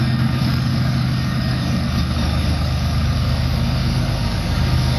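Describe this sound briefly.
BNSF freight train passing.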